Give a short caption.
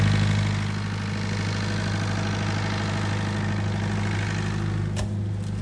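An 82 kVA diesel generator set running at a steady speed with an even hum.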